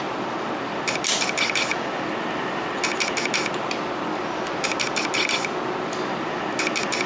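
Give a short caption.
Small wire cutters trimming the excess coil leg wire at the posts of a rebuildable dripping atomizer's deck: clusters of light metal clicks and taps.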